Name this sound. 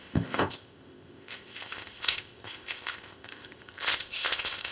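card pack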